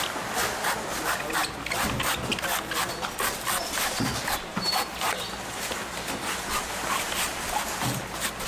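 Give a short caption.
Knife working the husk of young coconuts: dense, irregular scraping with many sharp knocks.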